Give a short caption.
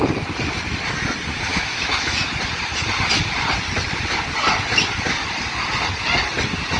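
A long freight train of high-sided open wagons rolling past.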